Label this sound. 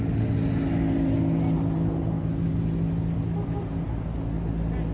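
vehicle engine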